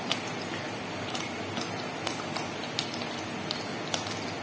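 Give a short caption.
Thick chili shrimp-paste (alamang) sauce cooking in a pot, bubbling with small irregular pops over a steady hiss.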